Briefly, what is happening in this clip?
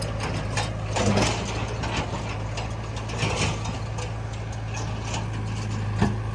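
Diesel engines of a JCB 3DX backhoe loader and a Mahindra 475 DI tractor running steadily with a low hum, with scattered knocks and rattles as mud is loaded into the tractor's trolley.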